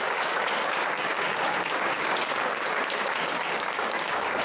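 Audience applauding: dense, loud clapping from a full room.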